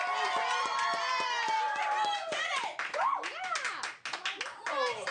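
Two girls cheering excitedly together, the first cheer drawn out for about two and a half seconds, with hand clapping, then breaking into shorter excited shouts.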